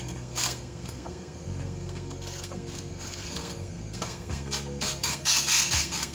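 Cordless drill running at low speed in three short runs, driving the mounting screws of an electrical receptacle into a metal outlet box. Sharp metallic clicks of the screws and the bit mix in.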